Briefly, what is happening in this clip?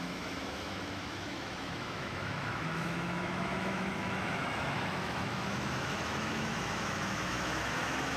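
Diesel engines of fire engines pulling out and driving past, their pitch rising and falling as they accelerate, growing steadily louder as the trucks come closer.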